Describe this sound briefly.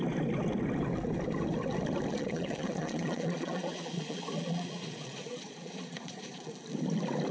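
Scuba regulator exhaust bubbles heard underwater.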